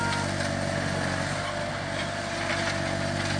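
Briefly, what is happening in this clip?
Green Climber LV600 remote-controlled slope mower's engine running steadily under load while its flail mulching head shreds dense brush and vines.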